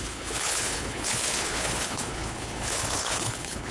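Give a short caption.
Footsteps crunching through dry leaf litter and twigs at a steady walking pace.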